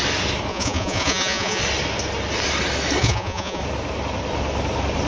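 Milking machine teat cups hissing in several short bursts as they suck air while being fitted onto a cow's teats, stopping about three seconds in once the cluster is on. Steady machine noise of the parlour's milking system runs underneath.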